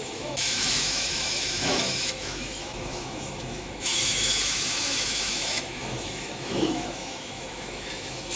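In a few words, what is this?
spray can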